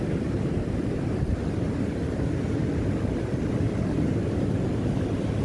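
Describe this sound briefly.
Ocean surf breaking on a sandy beach, a steady low rumbling wash of waves, mixed with wind buffeting the microphone.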